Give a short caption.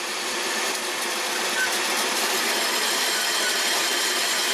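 Horizontal metal-cutting band saw running, its blade cutting through a threaded rod clamped in the vise.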